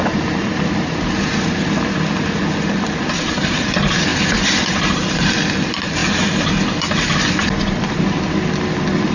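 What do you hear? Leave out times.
Vegetables sizzling in an earthenware pot (ttukbaegi) over a gas flame, stirred with a wooden spatula that scrapes and knocks against the pot.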